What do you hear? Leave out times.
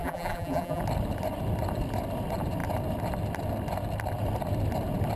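Mountain bike riding over a dirt road: steady tyre noise with many small rattling clicks from the bike, and wind rumbling on the microphone.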